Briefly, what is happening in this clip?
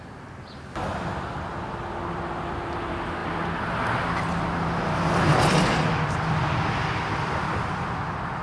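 Outdoor noise with a car passing on a nearby road.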